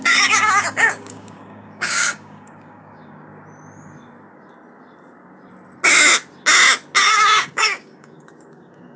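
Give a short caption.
Young hooded crow cawing.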